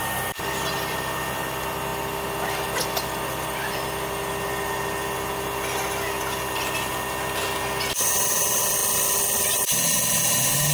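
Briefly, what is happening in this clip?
CNC wheel repair lathe running, spinning an alloy wheel while the diamond cutting tool machines its face: a steady mechanical hum with several held tones.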